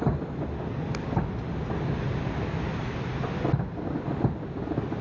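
Fireworks going off: a continuous rumble of overlapping booms with irregular sharper bangs standing out several times.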